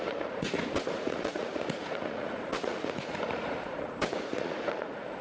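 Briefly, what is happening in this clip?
Ardi 100% Feu Fire Color I, a 15-shot 20 mm firework battery, firing.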